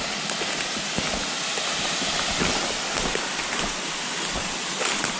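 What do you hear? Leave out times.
Footsteps crunching through dry bamboo leaves and twigs, with frequent irregular snaps and rustles, over a steady rush of flowing water from a stream and waterfall.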